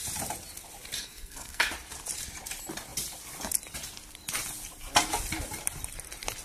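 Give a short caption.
Scattered footsteps and light knocks on stony, dry ground, with dry branches rustling and knocking as they are handled.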